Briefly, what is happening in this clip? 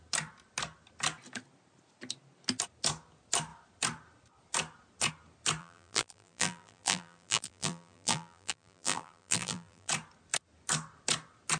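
Soft slime being poked and pressed with fingertips, each poke giving a sharp sticky pop.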